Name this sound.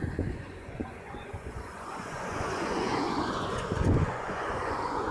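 wind noise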